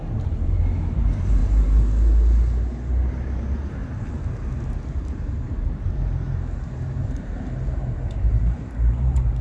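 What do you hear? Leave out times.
Street traffic with a constant low rumble, and one car passing, swelling and fading, late on. Faint clicks of a cat chewing wet food come through now and then.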